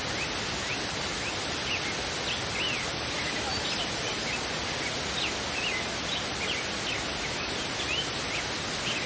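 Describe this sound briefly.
Waterfall's steady rush of falling water, with short high bird chirps scattered over it throughout.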